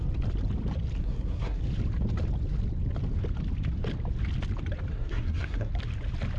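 Wind buffeting the microphone in a heavy low rumble, with water splashing and slapping against the kayak's hull as it moves through choppy water.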